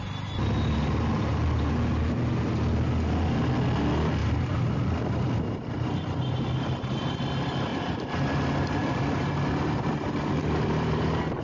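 Yamaha R15 sport motorcycle's single-cylinder engine running under way, with its pitch stepping up and down, over a steady rush of wind and road noise. It gets louder about half a second in and eases off near the end.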